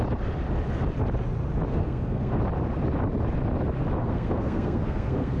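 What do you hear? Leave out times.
Wind rushing over the microphone of a moving motorcycle, a steady loud noise with the engine's low hum underneath.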